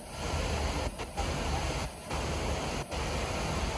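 A steady rushing outdoor noise with a strong low rumble, dipping briefly a few times.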